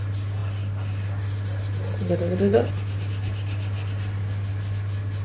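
Graphite pencil scratching on paper in quick repeated strokes, darkening the drawn outline of an eye, over a steady low hum.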